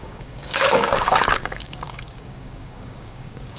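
Thin fish curry poured from a metal karahi into a steel bowl: one splashing, sloshing pour lasting about a second, about half a second in.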